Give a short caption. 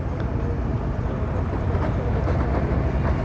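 Boat's outboard motor running at idle: a low, steady rumble that grows slowly louder.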